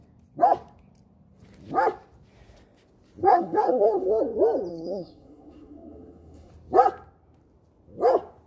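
Dog barking: a single bark, then another, a quick run of about six barks near the middle, then two more single barks.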